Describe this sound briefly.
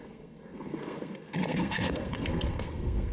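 Broken bricks and rubble knocking and crunching under a person crawling over them.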